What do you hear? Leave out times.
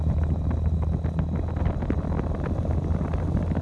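Motorcycle engine running with a steady low drone.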